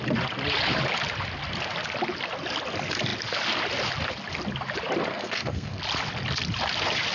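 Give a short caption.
Wind buffeting the microphone.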